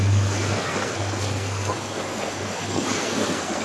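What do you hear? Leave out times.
Leftover test waves in a towing tank sloshing and lapping against the tank wall and the deployed wave-absorbing beach panels, a steady rushing wash of water, with a low hum underneath that swells and fades.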